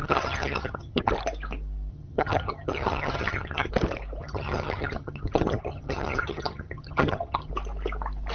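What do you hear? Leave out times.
Close-miked drinking: gulps, slurps and swallows of liquid from glass bottles and a glass, with sharp clicks of glass, over a steady low electrical hum.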